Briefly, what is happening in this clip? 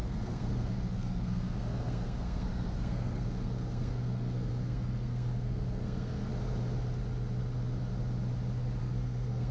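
Cessna 172SP's four-cylinder Lycoming IO-360 engine and propeller droning steadily, heard from inside the cabin with airflow noise, while the plane descends on approach to the runway.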